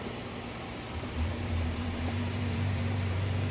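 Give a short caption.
Airbus A380 four-engine jet airliner flying overhead, a continuous low rumble with steady low tones.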